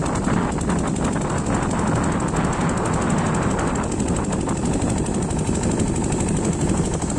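Single-cylinder water-cooled 8 hp diesel engine driving a water pump set, running steadily under load with a rapid, even knocking beat. Under it is the hiss of water spraying from the discharge pipe and from a leaking joint at the pump.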